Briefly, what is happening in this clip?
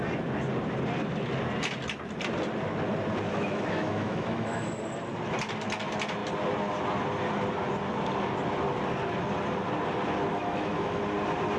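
Lisbon electric tram running on street rails, heard from the driver's cab: a steady layered whine from the motors and gearing, with a few sharp clicks and rattles.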